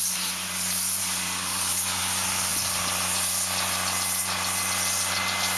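Case MX 135 tractor's six-cylinder diesel engine running at a steady speed with a constant low drone. The sound cuts off abruptly at the very end.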